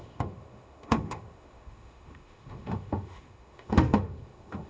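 Plastic-and-metal clicks and clunks of flush-mount hood latches being unlatched, then the car's hood knocking as it is lifted. The strokes come irregularly, the loudest cluster about four seconds in and a last sharp one just before the end.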